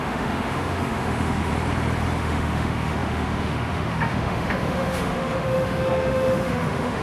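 Steady low engine drone of buses and traffic at a bus interchange, under an even wash of noise; a steady whine joins about halfway through.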